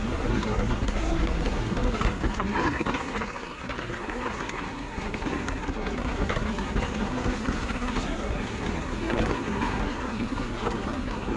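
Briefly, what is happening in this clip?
Mountain bike riding down a dirt trail: continuous rushing wind on the microphone over the rolling and rattling of the bike.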